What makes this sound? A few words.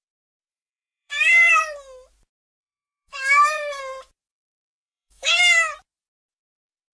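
cat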